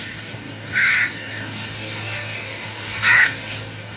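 A bird outdoors giving two short calls about two seconds apart.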